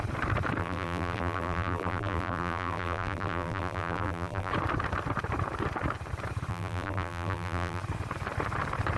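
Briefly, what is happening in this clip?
Honda H'ness CB350's air-cooled single-cylinder engine running at cruising speed as the motorcycle rides along, with a steady low engine drone under the rush of passing air, which swells and fades a few times.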